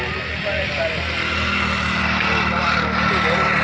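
Steady low engine hum in the background, with faint distant voices.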